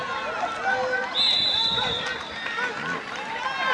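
Many voices shouting and calling out over one another from spectators and the sideline, with a referee's whistle blowing one steady blast of about a second, one and a half seconds in, as the ball carrier is tackled and the play is whistled dead.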